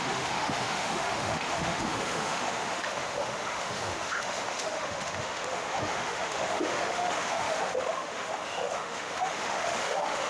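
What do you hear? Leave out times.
A heavy rain and hail storm coming down hard: a dense, steady hiss of rain with scattered sharper hits throughout.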